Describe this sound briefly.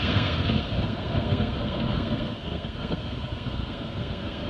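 Motorcycle engine running at low revs under a steady rush of wind noise on the microphone, easing off as the bike slows through a bend.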